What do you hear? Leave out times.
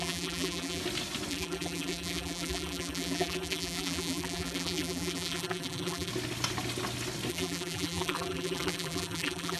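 A silicone spatula stirring thick, creamy grits in a saucepan, against a steady sizzle of cooking on the stove.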